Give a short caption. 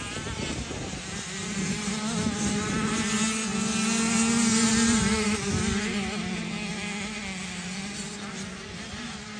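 Motocross bike engine running hard, revving up and down again and again as the throttle opens and closes.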